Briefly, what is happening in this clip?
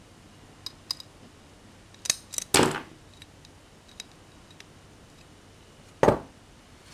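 Small metal parts of a Hi-Capa airsoft pistol being handled, giving light clicks.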